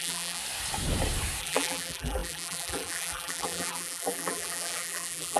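Raw chicken pieces sizzling in a little oil in a non-stick wok, just added and starting to sear, while a wooden spatula stirs them. The spatula makes short scrapes and taps against the pan every second or so.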